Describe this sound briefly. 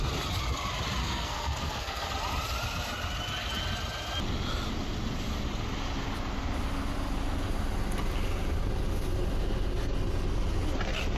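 Low outdoor rumble of traffic.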